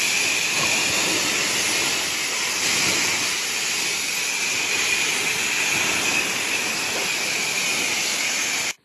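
High-pressure wand at a self-service car wash spraying water against a van's front bumper and grille: a steady hiss of spray with a thin high tone running under it. It cuts off suddenly near the end.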